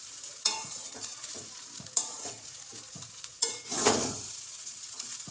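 Metal spatula stirring and scraping fried rice in a metal wok, with a steady sizzle. Three sharp strokes against the pan come about a second and a half apart, then a longer, louder scrape just after the middle.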